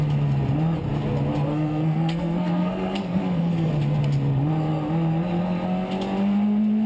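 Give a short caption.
Renault Clio Ragnotti Group A rally car's engine heard from inside the cabin at full stage pace. The engine pitch repeatedly climbs under acceleration and drops sharply at each gear change, with slower falls as it slows for corners.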